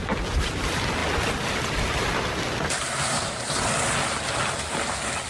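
Large fabric tarp rustling and swishing as it is lifted down and gathered up, with a louder swish about four seconds in.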